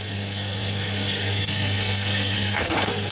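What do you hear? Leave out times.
Automatic-feeding rivet machine at work.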